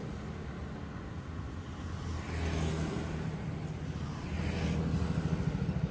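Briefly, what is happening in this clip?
Traffic of motor scooters and cars passing close by on a city street, engine hum and tyre noise swelling and fading as each vehicle goes past.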